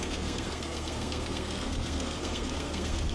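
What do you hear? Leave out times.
Milking machine's motor and vacuum pump running steadily, with a low hum and a fast, even pulsing, while cows are being milked.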